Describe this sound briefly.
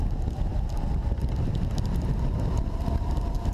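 Airflow buffeting the microphone of a camera mounted on a hang glider in flight: a loud, steady low rumble of wind noise. A faint whistle that slowly wavers up and down in pitch runs underneath.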